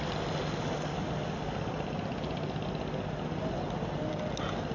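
Steady low hum of ship engines in a harbour under an even wash of wind-like noise, with one brief click near the end.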